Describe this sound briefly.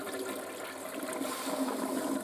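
Western-style toilet flushing.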